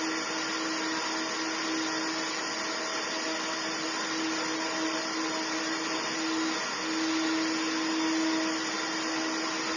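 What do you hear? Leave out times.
Random orbital sander with its dust-extractor hose running steadily across a zelkova slab at 400 grit, a loud hiss over a steady hum.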